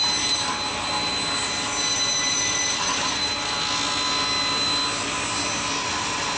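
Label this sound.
table saw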